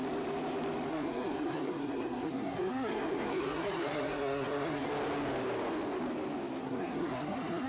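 Historic Formula 1 racing car engine running at a fast, slightly uneven idle, with a quick throttle blip near the end that sends the pitch up and back down.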